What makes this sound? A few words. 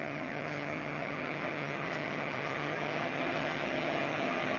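train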